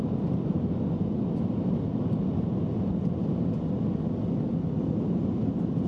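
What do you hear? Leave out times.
Steady cabin noise of a jet airliner on final approach, heard from a window seat over the wing: an even rush of engines and airflow over the extended flaps.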